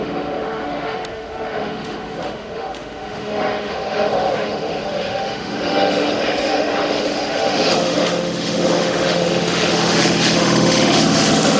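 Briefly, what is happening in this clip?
Vultee SNV-1 (BT-13 Valiant) trainer with its Pratt & Whitney R-985 nine-cylinder radial engine and propeller, running in flight.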